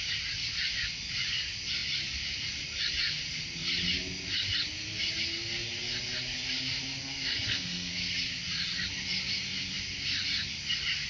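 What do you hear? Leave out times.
Raccoons eating food off the grass, with irregular crunching and crackling close to the camera throughout.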